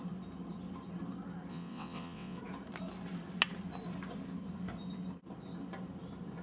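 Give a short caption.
Kinetico 3-Man Clock Junior kinetic clock running.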